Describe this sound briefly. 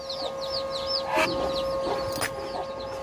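Chicks peeping in a fast run of high, falling chirps over a steady hum.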